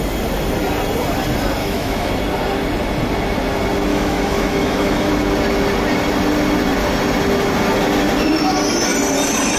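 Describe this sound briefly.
Vande Bharat Express electric multiple unit trainset moving along the platform, its wheels and running gear growing steadily louder.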